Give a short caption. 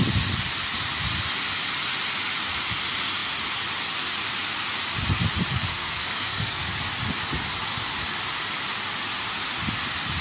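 Steady loud hiss of an automatic touchless truck and bus wash gantry spraying high-pressure water from its nozzles.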